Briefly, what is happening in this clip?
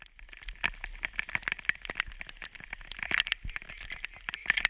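Waterfowl calling: a fast, continuous run of quacks and honks.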